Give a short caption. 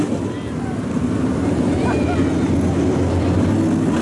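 Several dirt late model race car V8 engines running at low speed with the cars stopped or creeping on the track, a steady loud rumble.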